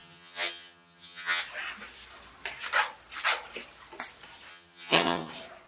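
Woven plastic sack rustling and crinkling in short irregular bursts as it is gripped and worked open, with a louder, heavier scuff about four and a half seconds in.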